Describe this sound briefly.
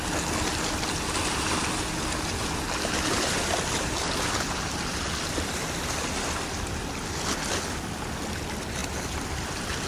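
Steady wind buffeting the microphone, with a low rumble, over sea waves washing against a stone breakwater.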